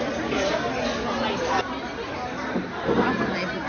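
Background chatter of many diners talking at once in a busy restaurant dining room.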